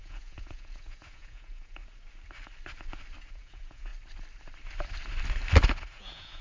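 Mountain bike rattling and knocking as it rides over a bumpy dirt trail, with tyre rumble and wind on the microphone. About five seconds in, the noise builds to one loud thump as the bike goes down in a crash.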